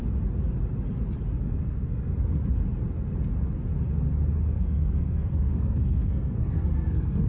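Steady low rumble of a car driving on a highway, heard from inside the cabin: engine and tyre noise.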